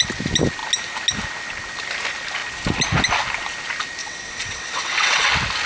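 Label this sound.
animal call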